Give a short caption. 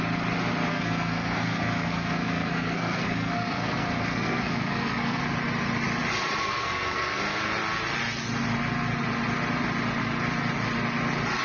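Small stationary engine driving a grass chaff cutter, running steadily while napier grass is chopped. Several times the engine note sags briefly and recovers as a bundle of grass is fed into the blades and loads it.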